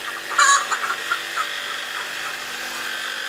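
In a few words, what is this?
jigsaw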